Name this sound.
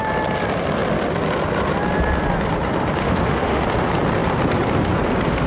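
fire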